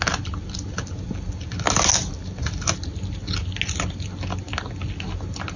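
Miniature schnauzer chewing raw broccoli: faint, scattered crunches and clicks, with one louder crunch about two seconds in.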